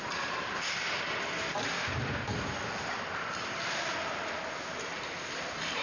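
Ice hockey play close to the goal: skate blades scraping and hissing on the ice in several short bursts, with sharp stick-and-puck clacks and a heavy thud about two seconds in, over steady rink noise.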